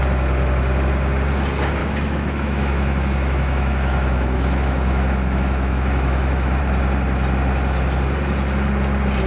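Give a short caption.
Mitsubishi 120 excavator's diesel engine running steadily.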